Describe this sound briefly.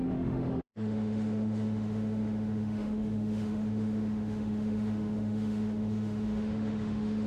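2020 Sea-Doo Fish Pro personal watercraft's Rotax 1630 ACE three-cylinder engine running at a steady cruising pace.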